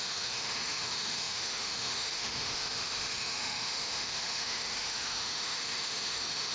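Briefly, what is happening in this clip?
Electric stick blender with a wire whisk attachment running steadily, whisking a wet pie-filling mixture in a stainless steel bowl.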